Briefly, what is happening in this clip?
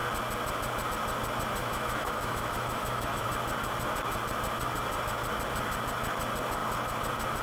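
Steady low hiss of room tone and microphone noise, with a few faint, isolated clicks scattered through it.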